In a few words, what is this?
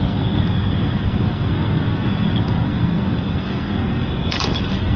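fish splash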